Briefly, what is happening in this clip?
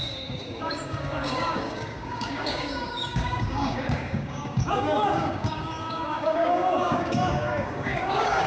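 Indoor volleyball play.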